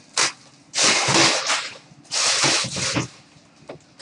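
Packaging of a box of hockey trading cards being torn open by hand: a sharp click, then two tearing sounds about a second long each, and a few light ticks near the end.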